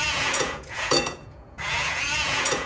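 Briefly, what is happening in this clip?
Small electric motors and plastic gears of a radio-controlled toy wheel loader whining as it drives.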